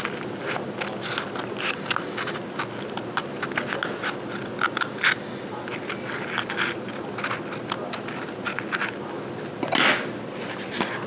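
Small curved scissors cutting through a leathery ball python eggshell: a scatter of faint snips and clicks, with one louder, brief rustle about nine and a half seconds in.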